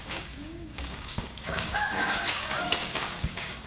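Plastic packaging and taped wrapping crinkling as a parcel is handled. An animal call wavers for about a second and a half, starting about two seconds in.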